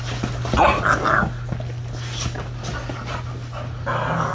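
A dog panting, with one short loud sound about a second in.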